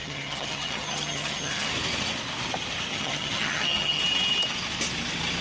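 Cleaver chopping fish chunks on a wooden log chopping block: a handful of sharp, separate knocks of the blade striking the wood. Under them a steady low background rumble, and a short high beep about three and a half seconds in.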